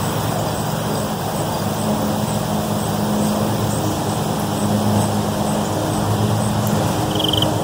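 Outdoor ambience: a distant engine drones steadily, growing louder towards the end, while an insect chirps faintly about three times a second. Two short high chirps come near the end.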